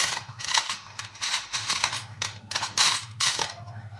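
Small plastic wiring connector housings and metal crimp terminals rattling and clinking in a plastic box as a hand rummages through them, in quick irregular clicks.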